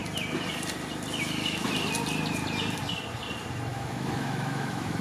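A quick series of short, high chirping animal calls, about a dozen in the first three seconds or so, over a low steady rumble.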